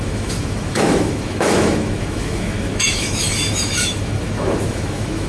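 Butchering work on a meat-cutting table: two loud knocks well under a second apart, then about a second of high scraping rustle, with a few lighter knocks after.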